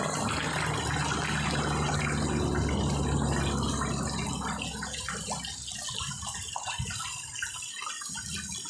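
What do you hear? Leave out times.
A crowded school of red tilapia thrashing at the water surface as they feed on pellets: a continuous churning splash with constant small slaps and plops.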